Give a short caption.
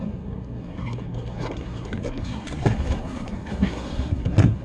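Knocks and clatter of gear being handled on a plastic pedal fishing kayak: about four sharp knocks with some rattling between them.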